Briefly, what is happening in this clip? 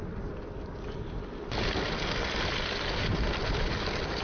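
Wind buffeting the microphone of a camera on a moving bicycle, a steady low rumble, with the hiss of tyres rolling on asphalt.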